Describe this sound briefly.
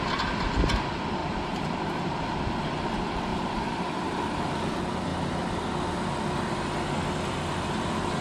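Steady whirring hum of a Makita cordless job-site fan running, with a few light clicks and knocks as condenser fan blade parts are handled.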